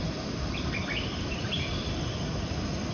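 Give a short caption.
Steady outdoor background noise with faint insect and bird chirps.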